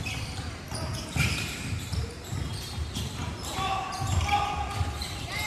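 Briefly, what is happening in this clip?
Basketball dribbled and bounced on a hardwood court during live play, echoing in a large sports hall. Indistinct shouts and chatter from players and courtside people run underneath.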